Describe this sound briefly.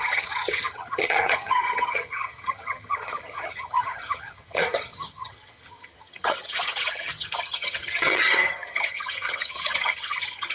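Dishes being washed by hand in metal basins: water splashing and pouring, with metal bowls and pots knocking and clinking a few times.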